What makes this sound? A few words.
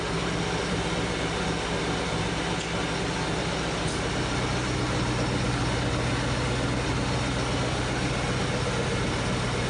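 car engine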